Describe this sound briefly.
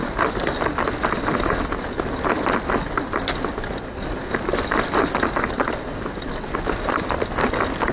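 Bicycle rolling along a dirt forest track strewn with dry leaves.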